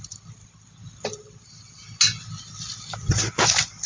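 Hands handling small pieces in a steel bowl: a few scattered sharp clicks and taps, one about a second in with a short ring after it.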